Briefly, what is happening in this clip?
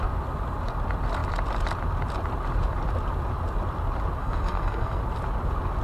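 Car driving on an unpaved gravel road, heard from inside the cabin: a steady low rumble of tyres on gravel.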